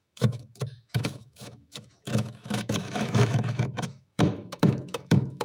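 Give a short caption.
Thick frost being scraped and knocked off the inside of a freezer: quick runs of scraping strokes and thunks, with short pauses between runs.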